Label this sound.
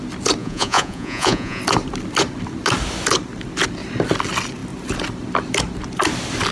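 slime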